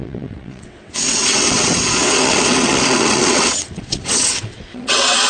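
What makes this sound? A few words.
power drill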